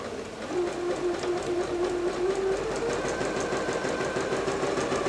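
Electric domestic sewing machine stitching a quarter-inch seam through quilting cotton. Its motor hum comes up about half a second in and runs steadily, rising slightly in pitch, with faint regular needle ticks.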